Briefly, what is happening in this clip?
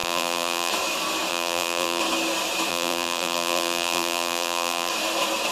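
Sawmill machinery running steadily: a constant high whirring hiss with faint steady hum tones underneath, holding an even level with no breaks or changes in pitch.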